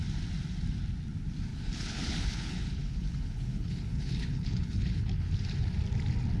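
Wind buffeting the microphone, a rough low rumble, over small waves lapping and washing on the sand; a louder hiss of wash swells about one and a half seconds in.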